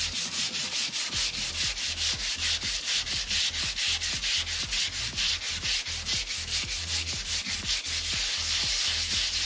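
120-grit sandpaper on a hand sanding block rubbing back and forth over a filled, guide-coated van quarter panel, in quick even strokes about four a second. This is guide-coat sanding, done to show up low spots in the filler.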